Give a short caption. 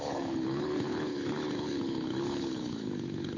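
Small chainsaw cutting into the trunk of a male oil palm. The engine surges up and down in pitch again and again.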